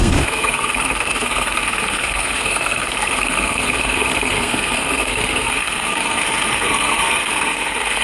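Helicopter engine and rotor noise, steady throughout, heard from the open cabin door. A brief low thump right at the start.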